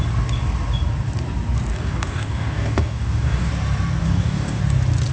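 Steady low rumble of road traffic, with a few faint clicks and taps here and there.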